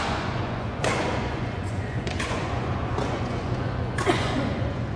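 Badminton racket strokes on a shuttlecock during a rally: sharp smacks about a second apart, each trailing off in the hall's echo. The loudest smack comes a little after four seconds in.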